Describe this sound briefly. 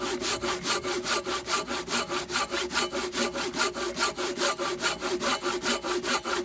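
Silky BigBoy 360 folding hand saw with coarse teeth cutting into a weathered wooden log, rasping back and forth in fast, even strokes without a break.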